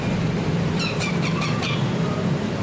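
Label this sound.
parakeet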